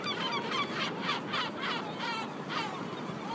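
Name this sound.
gull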